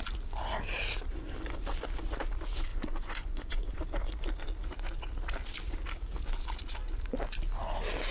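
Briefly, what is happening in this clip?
Close-up eating sounds: steady chewing and crunching with many sharp crackles, broken by a few longer, smoother mouth sounds.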